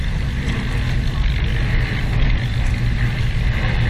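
Formation of aircraft flying overhead, their engines making a steady low drone.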